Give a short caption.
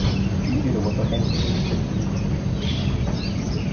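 Lesser coucal calling.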